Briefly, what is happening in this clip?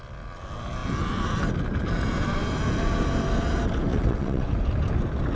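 Electric dirt bike (Talaria Sting R MX4) accelerating on a trail.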